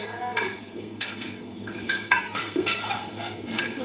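A cooking utensil stirring in a pan, clinking against it irregularly about ten times, with a light sizzle of frying.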